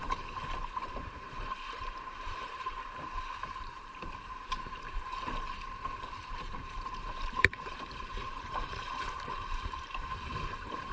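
Kayak paddles dipping and splashing in lake water in irregular strokes, over a steady wash of water and wind. A sharper knock comes about seven seconds in.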